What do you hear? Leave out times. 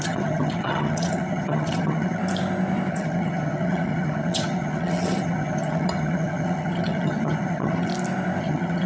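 Close-up eating sounds: wet chewing and lip smacks as food is eaten by hand, in scattered clusters of short clicks, over a steady low hum.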